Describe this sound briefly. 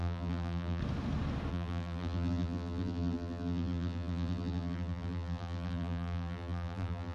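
Fire engine's diesel engine running steadily with a loud low drone as it drives the pump feeding the hose lines.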